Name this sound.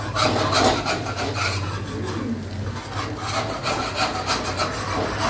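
scraping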